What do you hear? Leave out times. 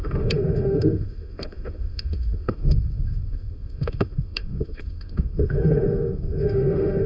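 Underwater sound picked up by a diving camera.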